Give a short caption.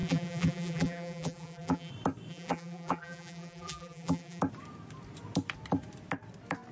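Stone roller (nora) pounding dry-roasted whole spices on a grooved stone grinding slab (shil), crushing them for biryani masala.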